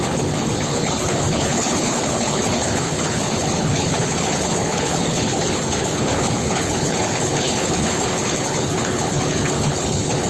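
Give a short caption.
Holztek HT-R3 three-head CNC nesting router running, its spindles cutting chair-seat blanks out of a plywood sheet: a steady mechanical noise with a high whine.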